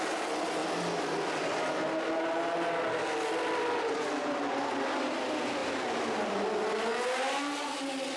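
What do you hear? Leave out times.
Race car engines running on the circuit.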